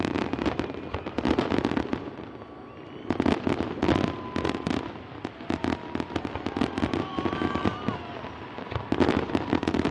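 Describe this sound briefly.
Fireworks display.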